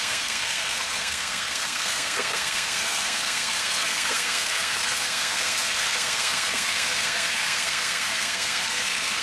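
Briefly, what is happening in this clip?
Steady sizzling of Malabar spinach and salted hilsa frying in oil in a pan, the wet hiss of the greens giving off their water, with a few soft ticks of a plastic slotted spoon turning them.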